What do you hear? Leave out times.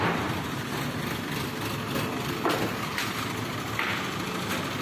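Diesel engine of a mobile crane running steadily as the crane lowers a generator set.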